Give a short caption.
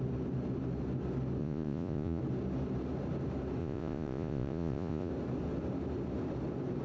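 Cabin sound of a De Havilland Canada Dash 8 Q400's Pratt & Whitney PW150A turboprops and propellers running steadily at low power.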